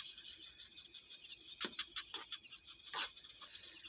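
Night insect chorus: a steady, high-pitched shrill trill, with a few short sharp clicks in between.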